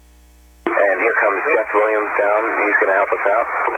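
A voice heard over a narrow-band radio link, cutting in suddenly about a second in and cutting off sharply at the end.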